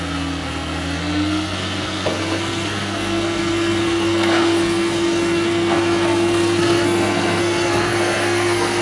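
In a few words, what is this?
dump truck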